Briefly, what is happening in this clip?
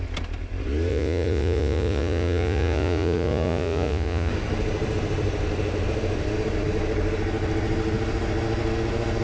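Motorcycle engine running with a steady low rumble.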